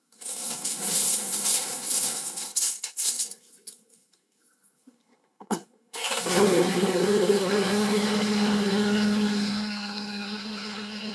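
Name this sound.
diesel engine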